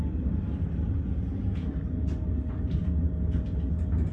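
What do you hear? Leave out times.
Steady low rumble of a passenger train running along the track, heard from inside the carriage.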